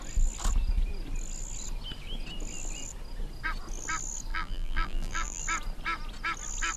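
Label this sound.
animal calls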